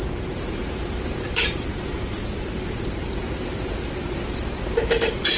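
Steady workshop background rumble, with a single sharp metallic clink about a second in and several lighter clinks and knocks near the end, as of tools and parts handled around the engine.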